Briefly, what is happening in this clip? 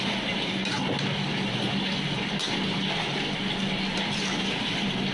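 Steel spatula clinking and scraping against an iron kadai as cooked upma is stirred, over a steady hiss and low hum.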